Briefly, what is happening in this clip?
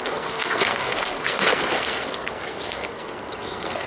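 Steady rush of river water.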